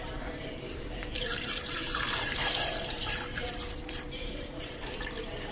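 Milk poured from a metal pot into the stainless steel jar of a mixer grinder: a faint splashing stream, loudest from about one to three seconds in.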